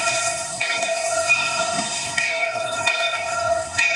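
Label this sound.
steam locomotive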